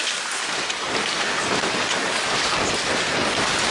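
Footsteps of hikers walking on a stony dirt path, a scatter of faint crunches and taps, over a low rumble that grows from about a second in.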